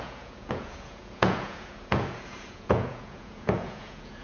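A steady series of knocks, about one every three quarters of a second, seven in all, each dying away quickly: a squeegee stroked over wet paint protection film, thumping the sheet-metal truck hood with each stroke.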